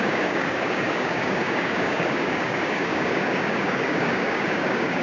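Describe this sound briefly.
Rocky mountain trout stream rushing over a shallow riffle in a steady wash of water.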